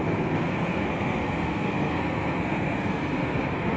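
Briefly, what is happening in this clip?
Tokyu 3000 series electric train running through a tunnel, heard from inside the car: a steady rumble of wheels on rail and running noise.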